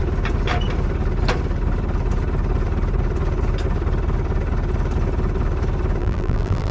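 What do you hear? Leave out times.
Farm tractor engine running steadily.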